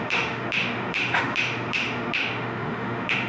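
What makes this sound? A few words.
puppy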